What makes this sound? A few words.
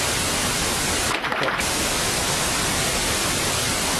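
static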